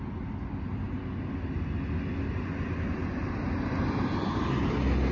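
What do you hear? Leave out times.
Road traffic on a dual carriageway.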